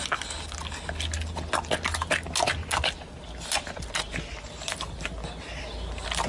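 French bulldog chewing a small hard treat: a run of faint, crisp crunches, thickest between about two and four seconds in.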